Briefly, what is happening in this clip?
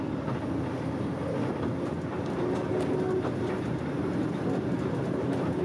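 A Volk's Electric Railway car running along its narrow-gauge track, heard from aboard.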